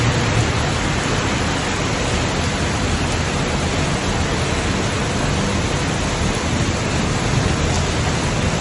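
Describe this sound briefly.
Steady hiss of heavy rain falling, with a low rumble underneath.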